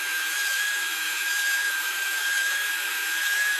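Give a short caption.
Made By Me toy pottery wheel's small electric motor running under foot-pedal control, a steady high whine that wavers slightly in pitch.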